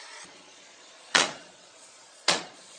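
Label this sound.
gas torch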